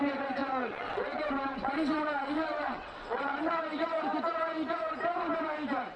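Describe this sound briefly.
A man speaking continuously, in a steady running-commentary manner, with only short pauses.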